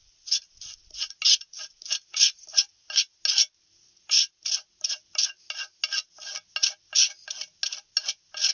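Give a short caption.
Rapid rasping strokes of a scraper drawn along a green yucca leaf pressed on a flat stone, stripping the pulp to free the fibres for cordage.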